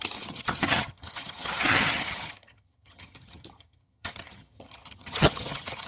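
Plastic dominoes clattering into a plastic bin as they are tipped out of their bag: a run of sharp clacks building to a rush of clatter about a second in, then a short lull and a few single clacks.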